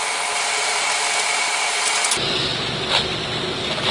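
Steady hiss of room noise, with a few faint plastic clicks in the second half as a 3x3 puzzle cube is turned in the hands.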